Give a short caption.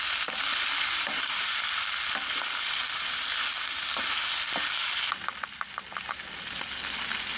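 Crocodile meat and green curry paste sizzling in a steel wok over a wood fire, stirred with a wooden spatula that scrapes and clicks against the pan.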